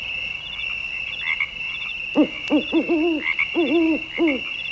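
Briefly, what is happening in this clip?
A steady, evenly pulsing high-pitched animal chorus.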